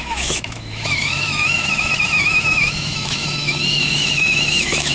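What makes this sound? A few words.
electric motor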